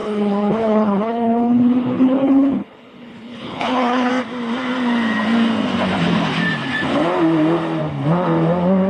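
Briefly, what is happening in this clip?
Rally cars at full throttle on a stage, engines revving hard and falling back through gear changes as they pass. The sound cuts abruptly from one car to the next a couple of times.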